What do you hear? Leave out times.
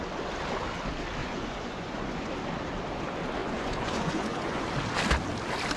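Small sea waves washing and lapping over shoreline rocks, with wind rumbling on the microphone.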